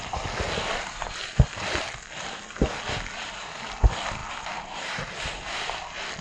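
Footsteps crunching through fresh snow at a steady walking pace, with a soft low thud at each footfall about every second and a gritty crunch in between.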